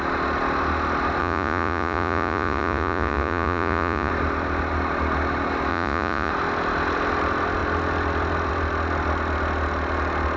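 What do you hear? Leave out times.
Go-kart engine running as the kart laps the track.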